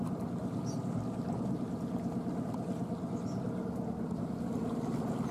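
A 20 hp Honda four-stroke outboard motor running steadily and purring at idle, in gear and pushing the inflatable boat along slowly.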